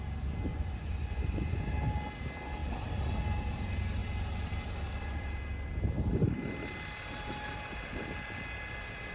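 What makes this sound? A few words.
bus engine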